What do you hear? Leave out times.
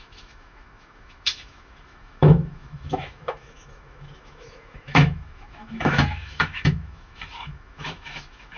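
Gloved hands opening a cardboard trading-card box and handling its lid, a paper insert and a plastic graded card slab: an irregular run of sharp knocks and taps with paper and cardboard rustling between them.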